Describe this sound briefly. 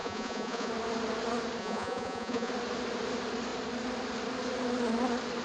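A swarm of bees buzzing in a steady drone that slowly grows louder.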